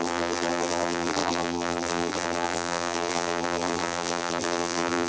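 Large lathe running as it turns a huge steel cylinder: a steady machine hum over workshop noise, with a sharp knock about a second in.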